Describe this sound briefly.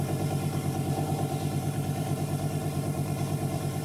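Steady hum of a motor spinning a disc of neodymium magnets at constant speed under an aluminium plate, the rig of a magnetic eddy-current heater.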